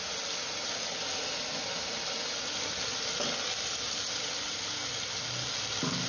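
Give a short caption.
Spice paste and fried onions sizzling in hot oil in a kadai as the masala is fried, with a steady hiss.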